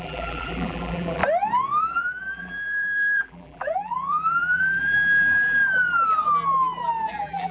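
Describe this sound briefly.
Emergency vehicle sirens wail, the pitch rising quickly and falling slowly in long repeated sweeps, with more than one siren overlapping.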